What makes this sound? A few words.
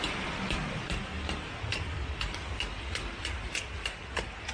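clicks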